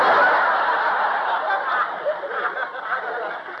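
A studio audience laughing at a punchline in an old radio broadcast recording. The laughter breaks out all at once and slowly dies down.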